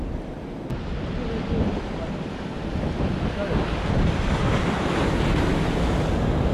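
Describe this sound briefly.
Sea surf washing and breaking against the rocks of a breakwater, with wind buffeting the microphone.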